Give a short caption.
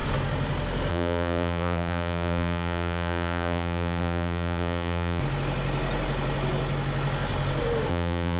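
A heavy diesel engine running steadily under load, its note shifting up and down a few times.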